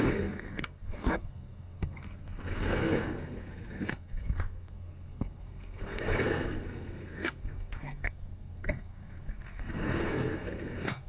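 Serrated knife slicing through a soft block. A scraping noise swells and fades about every three seconds, with scattered sharp clicks and a steady low hum underneath.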